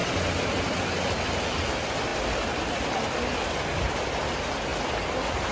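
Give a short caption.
Steady rain falling on a wet street, with water running through a concrete roadside drain.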